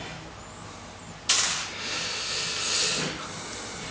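Soft rustling hiss of hands and fingers moving a LEGO minifigure close to the microphone. A sudden rush comes about one and a half seconds in, and a second swell near three seconds.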